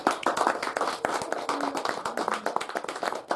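Audience clapping in applause at the end of a recited poem, many separate claps that die away near the end.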